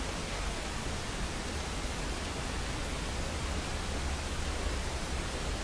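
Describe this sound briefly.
Steady hiss with a low hum underneath: the background noise of a desk recording, with no distinct events.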